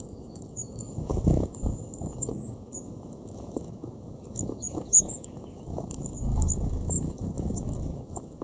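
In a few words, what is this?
birds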